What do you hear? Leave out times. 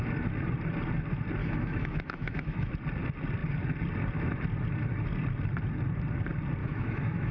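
Steady rumble of wind and road vibration on a bicycle's handlebar-mounted camera riding a rough road, mixed with the engines of nearby traffic.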